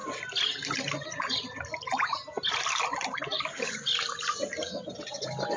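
Fish splashing at the surface of a pond as they snatch food thrown to them: many small irregular splashes and drips.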